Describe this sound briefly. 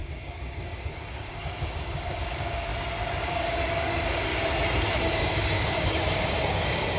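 ED75 electric locomotive hauling blue passenger coaches past on the line.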